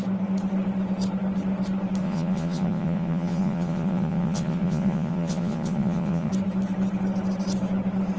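A steady low hum, with faint scratching and light ticks of a graphite pencil working on card.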